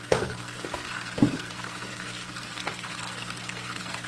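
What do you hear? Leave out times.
Water splashing and trickling steadily in a minnow bait tank with PVC circulation pipes, over a steady low hum, with a few knocks from handling gear.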